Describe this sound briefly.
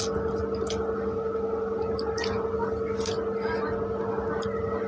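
A person chewing a mouthful of soft pav bread and bhaji.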